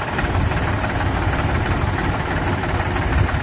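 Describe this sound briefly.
Sonalika DI 35 tractor's three-cylinder diesel engine running steadily at low revs.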